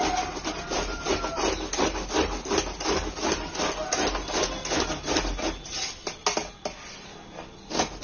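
Peeled bottle gourd being grated on a flat stainless steel grater: repeated scraping strokes at an even rhythm of about three a second.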